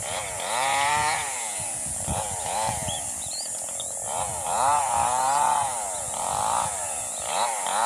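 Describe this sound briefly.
Raptor chicks begging for food in the nest: runs of repeated calls, each rising and falling in pitch, with short pauses between the runs.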